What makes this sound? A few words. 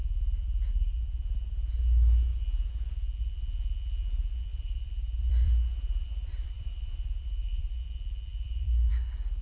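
rumble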